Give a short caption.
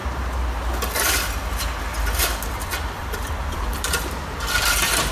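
Long-handled broom sweeping gravel and litter across a dirt yard.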